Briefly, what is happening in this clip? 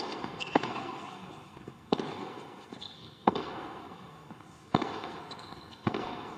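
Tennis rally on an indoor hard court, starting with a serve.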